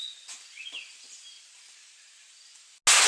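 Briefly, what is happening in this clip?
12-gauge shotgun firing double-aught buckshot: a few light handling clicks.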